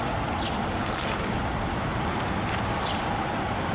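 Steady outdoor background noise with a few faint, short, high chirps scattered through it.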